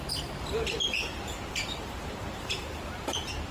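Tennis ball struck by rackets and bouncing on a hard court during a rally, a few sharp knocks a second or two apart, over a low steady hum and short high chirps.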